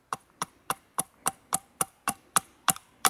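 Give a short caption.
Small axe chopping down the edge of a green birch spatula blank braced on a chopping block. A few light, scattered taps come first.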